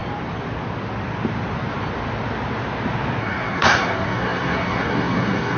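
A softball bat striking a ball once, about three and a half seconds in: a single sharp crack with a short ringing tail, over steady background noise.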